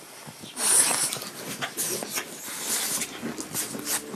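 French bulldogs breathing and snuffling close to the microphone, with a loud rush of breath about a second in and short sounds of breath after it.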